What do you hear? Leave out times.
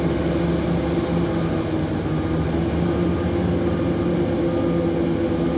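Heavy diesel engines of a Hitachi EX3600 mining excavator and the haul truck it is loading, running steadily under load as the excavator digs, swings and dumps: a continuous deep drone whose pitch wavers slightly as the machine works.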